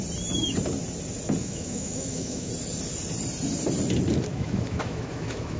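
PAZ 32053 bus's pneumatic doors opening: a sharp click, then a steady hiss of air for about four and a half seconds that cuts off suddenly, over the low rumble of the idling engine. A thump or two sounds as someone steps down from the doorway.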